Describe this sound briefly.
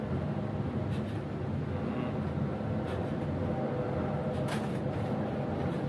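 Electric passenger train running at speed, heard from inside the driver's cab: a steady rumble of wheels on rail with a continuous electrical hum and a few light clicks.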